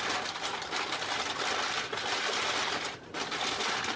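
Newspaper rustling and crinkling as it is handled and unfolded from around mugs, an irregular papery crackle with a brief lull about three seconds in.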